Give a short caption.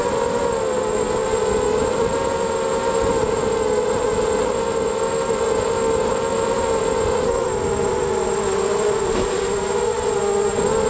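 ZMR250 mini H-quad's four brushless motors and propellers whining in flight, heard from the onboard camera. The pitch wavers up and down as the throttle changes, over a steady high-pitched whistle.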